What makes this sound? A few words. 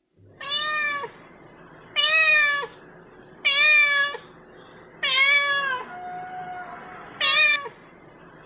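cat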